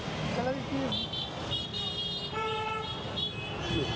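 Street traffic with vehicle horns honking: several short horn blasts, one after another, over the steady noise of engines.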